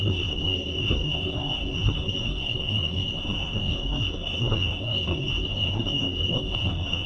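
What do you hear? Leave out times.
Crickets chirping together in a steady, unbroken high-pitched trill, over a low background rumble.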